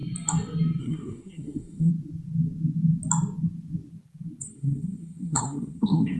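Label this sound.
computer mouse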